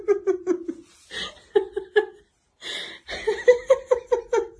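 A person laughing in three runs of quick, pitched 'ha' sounds, drawing breath between the runs.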